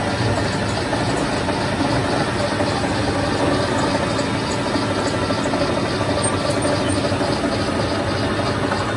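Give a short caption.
Metal lathe running, turning a steel pin while the cutting tool takes a cut: a steady machine drone with cutting noise.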